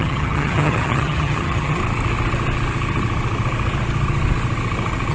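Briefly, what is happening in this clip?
Small boat's outboard motor running steadily, a constant hum with a faint thin whine above it.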